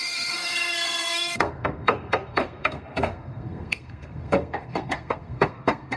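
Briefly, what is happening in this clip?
Pneumatic cut-off wheel whining as it cuts through car-body sheet metal.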